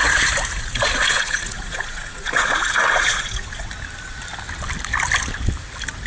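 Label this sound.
fish splashing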